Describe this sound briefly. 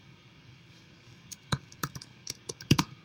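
Typing on a computer keyboard: a single key click.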